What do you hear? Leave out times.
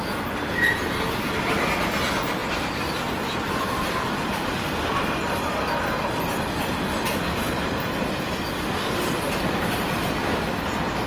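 Broad-gauge grain hopper wagons of a freight train rolling past: a steady rumble and clatter of steel wheels on the rails.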